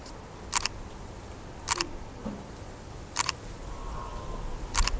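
Camera shutter clicking four times, roughly a second and a half apart.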